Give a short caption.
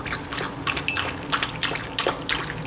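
A dog lapping water from a bowl: a quick, irregular run of faint wet laps.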